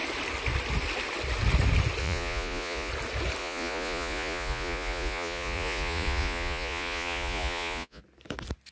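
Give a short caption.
Shallow rocky creek rushing steadily over stones.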